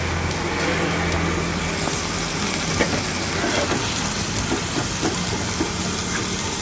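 Spatula clicking and scraping in a frying pan as small chicken pieces are stirred, with a faint sizzle, over a steady low hum; the stirring clicks start about two and a half seconds in.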